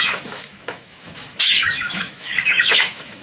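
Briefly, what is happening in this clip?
Budgerigar chirping and squawking in short, irregular bursts.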